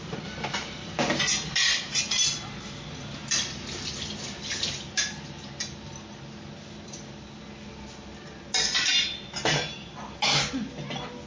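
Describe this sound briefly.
Steel kitchen utensils clinking and clattering.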